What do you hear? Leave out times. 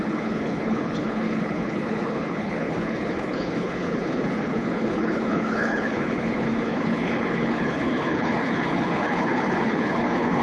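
Steady rumble and hum of a Munich S-Bahn electric train at the platform.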